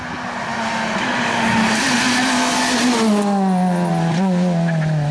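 Rally car approaching flat out on a narrow lane, growing louder until it passes close about three seconds in. The engine note then drops in pitch as it goes away into the bend.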